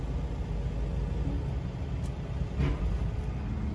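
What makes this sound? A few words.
excavator engine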